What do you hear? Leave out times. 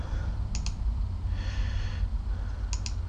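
Scattered clicks at a computer.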